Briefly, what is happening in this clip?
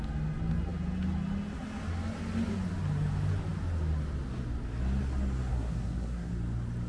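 Busy city road traffic: car engines running and passing close by, their engine notes rising and falling.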